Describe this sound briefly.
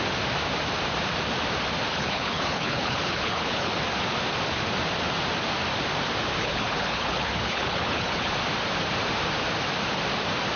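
Steady, even rushing noise with no distinct events standing out.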